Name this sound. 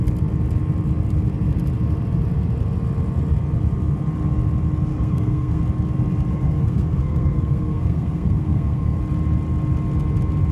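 jet engine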